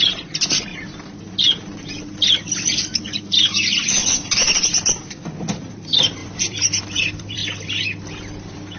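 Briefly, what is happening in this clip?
A flock of budgerigars chattering: a dense run of short, high chirps and warbles.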